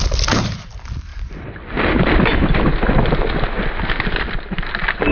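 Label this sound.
shotgun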